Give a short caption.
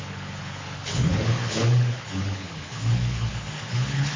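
A car engine running, its low note shifting a little.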